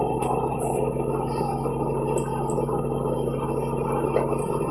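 Dodge Viper's V10 engine droning steadily while cruising, over tyre and road noise, heard from inside the cabin. Its steady note drops out about four and a half seconds in.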